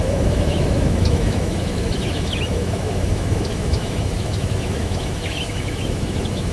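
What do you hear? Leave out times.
Low steady hum of an open safari vehicle's engine as it moves slowly closer.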